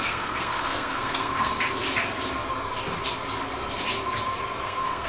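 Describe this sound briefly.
Shower running steadily: a constant hiss of falling spray, dotted with many small, sharp splashes of drops.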